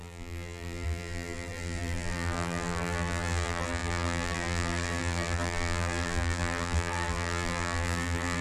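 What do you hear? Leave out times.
DB ICE high-speed electric trains passing at speed: a steady rushing of wheels on rails and air along the train.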